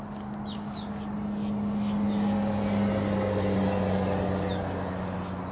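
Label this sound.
vehicle engine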